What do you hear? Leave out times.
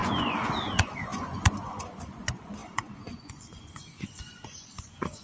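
A football being juggled with the feet.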